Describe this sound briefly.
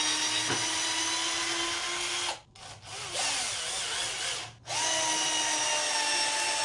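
BR Motors 12 V cordless drill/driver running under load as it drives long 6 mm Phillips screws into wood without a pilot hole.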